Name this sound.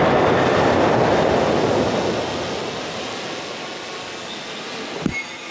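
explosion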